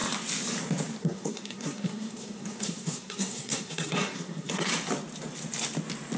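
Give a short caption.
A cardboard shipping box being worked open by hand: irregular clicks, taps and rustling scrapes of cardboard and packing.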